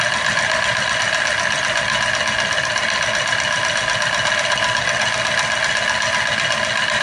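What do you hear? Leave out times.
Homemade steam engine, a syringe piston driving a CD flywheel, running steadily with a fast, even mechanical clatter.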